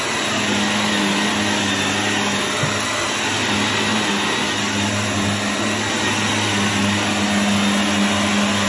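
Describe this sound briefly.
Shark NV380 Navigator Lift-Away upright vacuum cleaner running on carpet as it is pushed back and forth: a steady motor hum and rush of suction, swelling and easing slightly with each stroke.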